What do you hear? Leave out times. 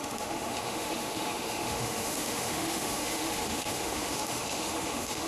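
Breadcrumb-coated bread rolls deep-frying in hot oil: a steady sizzle with many small crackles and pops throughout.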